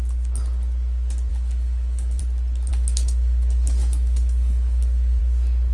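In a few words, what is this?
computer keyboard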